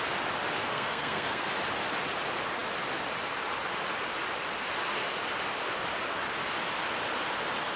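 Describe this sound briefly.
Gentle surf washing onto the beach.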